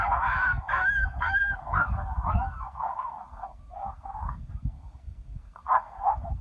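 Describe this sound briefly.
Predator-calling sound.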